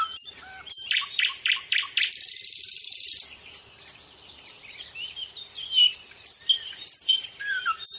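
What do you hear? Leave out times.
Caged Eurasian hoopoes calling.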